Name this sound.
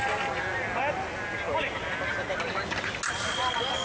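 shout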